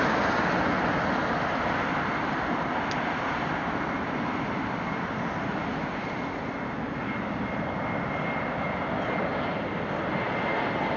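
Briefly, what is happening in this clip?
A CRJ-900 regional jet's two rear-mounted GE CF34 turbofans on final approach: a continuous jet rush with a thin high whine on top and slowly sweeping tones.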